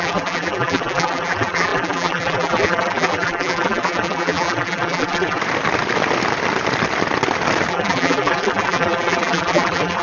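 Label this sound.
ambient noise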